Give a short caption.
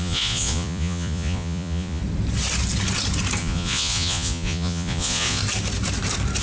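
Makeup-mixed slime being stretched, squeezed and folded by hand, giving irregular sticky crackles and small pops as it pulls and tears apart.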